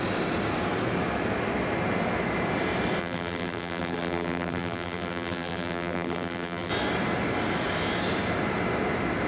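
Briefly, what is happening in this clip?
Metal lathe running steadily while turning a metal air-hose nipple, with repeated stretches of high scraping hiss as the cutting tool is fed into the work.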